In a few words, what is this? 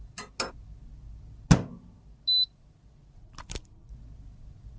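powder scraping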